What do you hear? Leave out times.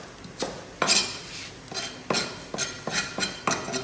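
Chef's knife cutting cucumber into strips on a plastic cutting board: irregular sharp knocks of the blade meeting the board.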